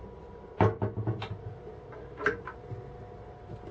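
Wooden galley cabinet door being opened by hand: a knock about a second in, followed by a few small clicks and another click in the middle, over a faint steady hum.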